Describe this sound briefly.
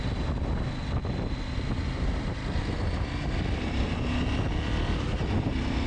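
KTM 890 Adventure's parallel-twin engine running under way, with a steady haze of wind and road noise. The engine pitch rises and falls a few times as the throttle changes.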